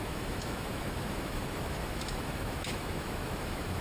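A person chewing a bite of fried apple pie with the mouth closed: a few faint crunchy clicks, the clearest a little before three seconds in, over a steady low room hiss.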